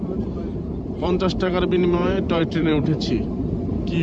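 A person's voice, starting about a second in and lasting about two seconds, over the steady low rumble of the moving narrow-gauge toy train.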